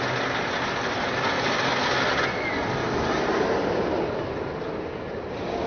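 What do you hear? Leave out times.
Jersey Devil Coaster running: a steady roar with a low hum as the train climbs the lift hill.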